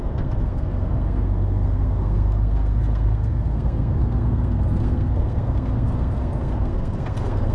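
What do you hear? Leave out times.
Steady low engine and road drone inside the cab of a MAN lorry cruising at motorway speed.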